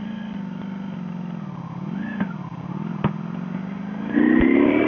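Ducati Panigale V4S's 1103 cc V4 engine running at low revs in first gear, with a single click about three seconds in. About four seconds in the throttle opens and the engine note gets louder and rises in pitch.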